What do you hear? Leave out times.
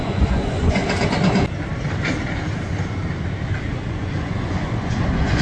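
Heavy demolition machinery, excavators tearing down a steel-roofed hall, heard as a continuous mechanical rumble with metal clanking and squealing.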